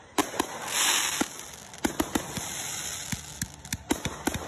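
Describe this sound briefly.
Aerial fireworks display: shells bursting one after another in an irregular barrage of sharp bangs, with crackling between the reports.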